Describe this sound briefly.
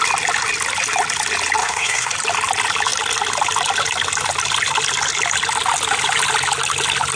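Small shallow brook trickling and babbling steadily over stones and through grass, with a couple of brief sharp clicks.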